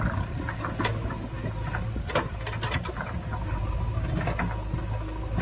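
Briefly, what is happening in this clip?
Diesel engine of a JCB 3DX backhoe loader running steadily while its bucket digs, with scattered clicks and scrapes of stones and soil against the bucket.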